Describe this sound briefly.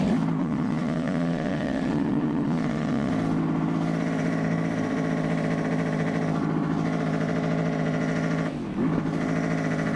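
Motorcycle engine pulling hard at high, steady revs while riding. There are brief drops in revs several times, where the throttle is closed or a gear is changed.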